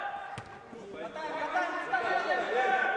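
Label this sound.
voices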